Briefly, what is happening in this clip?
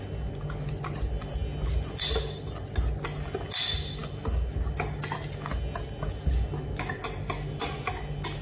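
Wire whisk stirring flour into banana bread batter by hand in a stainless steel bowl: a steady run of light ticks and scrapes of the whisk against the bowl, with a few louder clinks.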